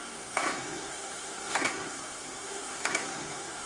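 Chevalier FSG-1224AD surface grinder running, with a steady hum and whine from the spindle and hydraulics. The reciprocating table reverses at each end of its stroke with a short clunk and hiss, three times about 1.2 seconds apart.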